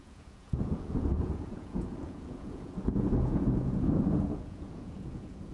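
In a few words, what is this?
thunder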